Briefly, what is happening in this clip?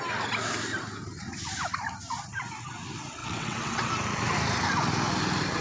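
Two domestic turkeys calling in short, quick bursts as they fight.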